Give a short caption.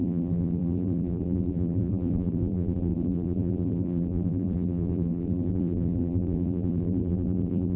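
Cabin noise inside a Boeing 737-300 climbing after takeoff: the steady low-pitched rumble of its CFM56-3 turbofan engines and the rush of air past the fuselage, heard from a seat over the wing.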